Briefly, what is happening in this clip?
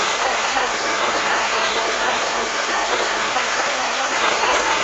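Shallow, clear river running over a stony riffle: a steady, even rush of flowing water.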